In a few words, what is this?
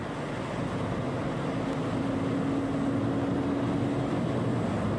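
car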